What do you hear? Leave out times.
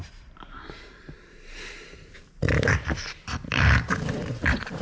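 French bulldog growling in repeated bursts while it keeps hold of a toy that a person's hand is trying to pull away: a guarding growl over the toy.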